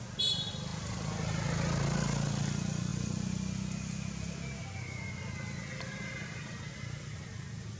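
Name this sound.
vehicle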